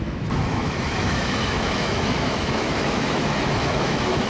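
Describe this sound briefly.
A Meitetsu (Nagoya Railroad) electric train running on the track.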